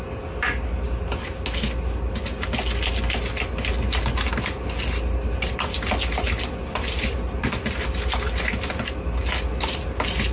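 Metal spoon stirring soft garlic butter in a plastic mixing bowl: irregular light clicks and scrapes of the spoon against the bowl, with one sharper click about half a second in.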